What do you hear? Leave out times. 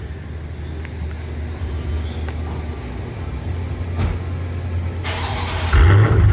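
Dodge Challenger Scat Pack's 392 Hemi V8, its mid mufflers deleted, idling steadily through the exhaust.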